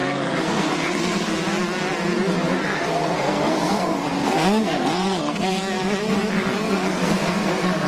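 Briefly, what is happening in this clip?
Several small two-stroke motocross bikes racing, engines revving up and down over one another as riders accelerate, jump and climb. A steady low drone runs underneath the changing engine notes.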